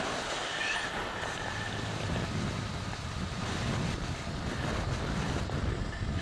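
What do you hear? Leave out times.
Motorcycle ridden at road speed.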